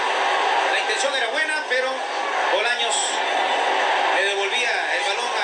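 Men's voices over the steady noise of a stadium crowd at a football match.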